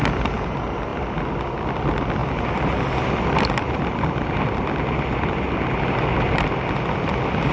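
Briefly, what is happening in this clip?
Steady noise of a vehicle riding along a wet street: engine and tyre hiss with wind buffeting the microphone.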